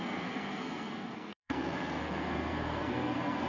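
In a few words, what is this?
diesel train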